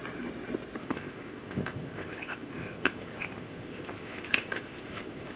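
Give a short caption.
A person biting into and chewing a burger up close, faint.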